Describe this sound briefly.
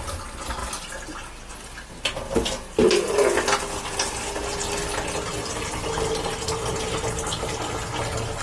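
Water running and splashing into a stainless steel kitchen sink as it is poured from a plastic cup over hair to rinse it. A brief cluster of sharp knocks.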